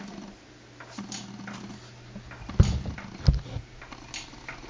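Motorized baby swing running: a steady low motor hum with a click about every second and a half as the seat swings. Two low thumps come near the middle.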